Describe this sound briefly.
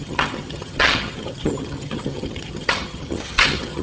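Steady rain against a window with a wood fire crackling.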